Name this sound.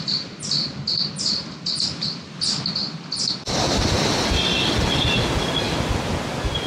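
bird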